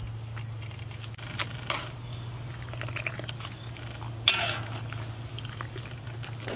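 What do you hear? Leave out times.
Metal ladle knocking and clinking against a cooking pot as boiled instant noodle blocks are scooped out, with scattered clinks.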